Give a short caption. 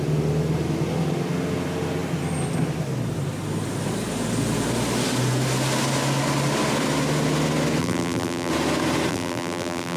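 Car engine and tyre noise heard from inside the cabin while driving, a steady low hum under road roar.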